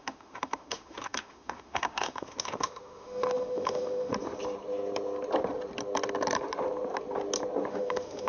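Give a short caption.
Hoover Optima front-loading washing machine tumbling a load in its wash phase.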